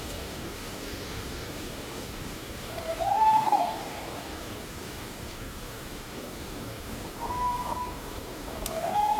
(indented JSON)
{
  "title": "Negast forest, Schupperbaum, Rügen - Owl [Waldkauz] duette#2",
  "date": "2021-11-10 04:14:00",
  "description": "Owl (Waldkauz) couple (male/fem) in the woods - for daytime they split - at night they call and find each other\novernight recording with SD Mixpre II and Lewitt 540s in NOS setup",
  "latitude": "54.37",
  "longitude": "13.28",
  "altitude": "14",
  "timezone": "Europe/Berlin"
}